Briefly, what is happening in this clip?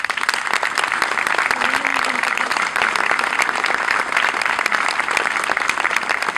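The last low note of the cello and double bass ensemble dies away.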